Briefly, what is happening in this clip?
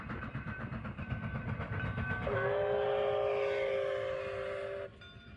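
Steam locomotive CPKC 2816 running.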